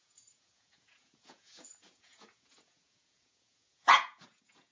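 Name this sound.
dog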